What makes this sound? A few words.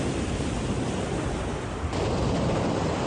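waves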